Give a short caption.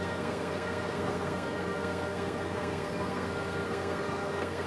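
Rotary snowblower machine's engine and blower running steadily under load, a droning hum with a steady whine over a rushing noise.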